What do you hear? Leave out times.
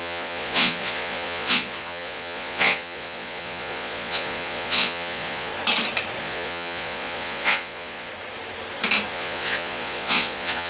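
Plastic lipstick and lip gloss tubes clicking and clacking as they are picked up and set down one at a time while being sorted, in an irregular run of sharp taps.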